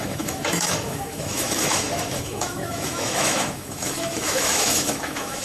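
A cardboard shipping box being opened by hand: scissors cut through its packing tape with sharp clicks, then a strip of tape and cardboard is torn off the lid with a rustling rip.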